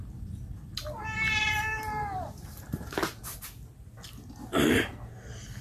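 A drawn-out animal call, about a second and a half long, that falls in pitch at its end, followed a few seconds later by a short, loud thump.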